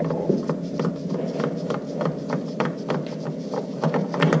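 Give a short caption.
Irregular light clicks and rubbing as a gloved hand spins the loosened motorcycle oil filter off the engine by hand, over a steady low hum.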